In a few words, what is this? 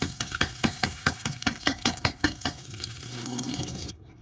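frying fat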